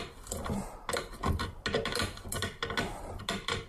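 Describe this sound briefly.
Steady clicking and clattering of hand tools and plastic parts as the tumble dryer's drive-motor blower fan is worked loose by hand.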